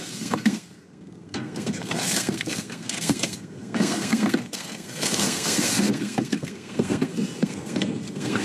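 Plastic bags and cardboard rustling and crinkling, with small knocks, as gloved hands and a grabber stick dig through trash in a dumpster. There is a brief lull about a second in.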